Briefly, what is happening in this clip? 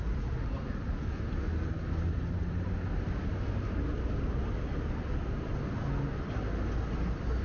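City street traffic noise at a busy intersection.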